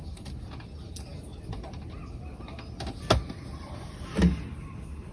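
Two sharp knocks, the louder one about four and a half seconds in, as the phone is moved and handled, over a steady low rumble.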